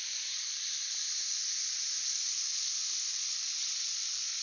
Kelbourne St, Glasgow, UK - Dissolving Multivitamins
Recorded with a MixPre-3 and a pair of DPA 4060s
9 February 2020, 12:35